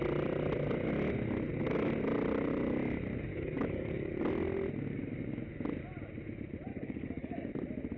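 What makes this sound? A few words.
dirt bike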